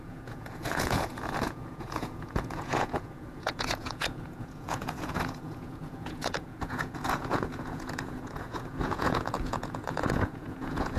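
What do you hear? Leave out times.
Plastic cling film on a bento box being crinkled and pulled off by hand.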